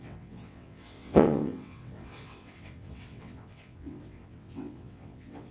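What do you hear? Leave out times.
Beef cattle in a barn standing at the feed barrier.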